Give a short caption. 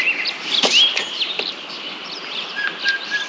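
Small birds chirping and twittering in short, repeated calls.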